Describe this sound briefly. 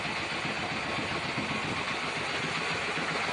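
Engine of a river pontoon ferry running steadily during the crossing, a fast, even chugging.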